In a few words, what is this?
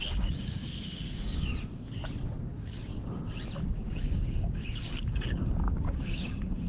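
bird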